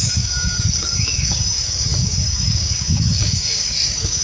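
A steady high-pitched insect drone, like cicadas or crickets, with a few short bird chirps, over a louder, uneven low rumble.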